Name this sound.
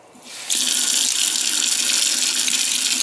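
kitchen faucet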